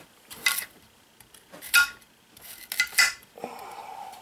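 Chef's knife chopping carrots on a marble cutting board: sharp knocks of the blade on the stone, about one a second and irregular. A faint steady tone sounds for about a second near the end.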